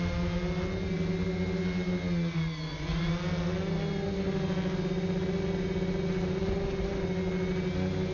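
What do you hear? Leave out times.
DJI Phantom quadcopter's motors and propellers whining steadily, recorded by the GoPro mounted on the drone itself.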